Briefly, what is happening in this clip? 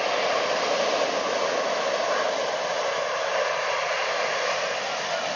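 Red Bull MBB Bo 105 helicopter's turbine and rotor noise heard from a distance as a steady rushing wash.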